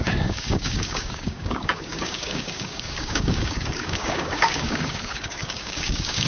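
Wind buffeting the microphone aboard a boat at sea: an uneven low rumble that rises and falls in gusts, with faint voices under it.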